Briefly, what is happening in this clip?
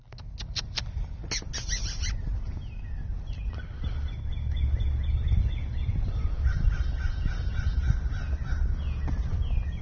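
Birds calling in repeated runs of short, high notes over a low steady rumble.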